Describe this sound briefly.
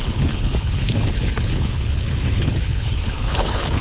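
Wind buffeting a chest-mounted camera's microphone during a mountain bike ride, mixed with tyre and trail noise and a few sharp clicks and rattles.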